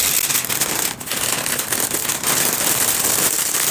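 Sheets of baking paper crinkling and rustling as they are folded over and wrapped closed around a leg of lamb, with a few brief pauses in the handling.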